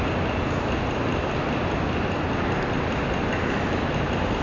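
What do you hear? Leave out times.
Steady room noise of a large studio hall, an even hiss-like hum.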